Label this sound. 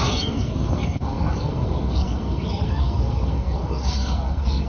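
birds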